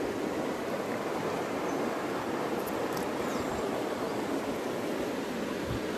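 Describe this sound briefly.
Small creek flowing: a steady rush of water.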